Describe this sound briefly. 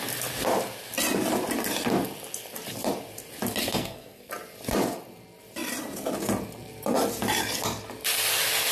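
A metal spoon scraping and clinking against a metal kadai while stirring chopped carrots and beans.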